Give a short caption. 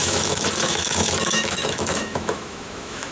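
Frozen green peas poured into a glass bowl of semolina, clattering and clicking as they land.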